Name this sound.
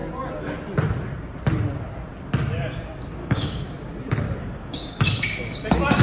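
basketball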